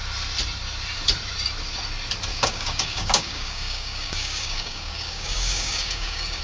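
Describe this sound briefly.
1965 Chevy K10 pickup's engine running steadily, heard from inside the cab.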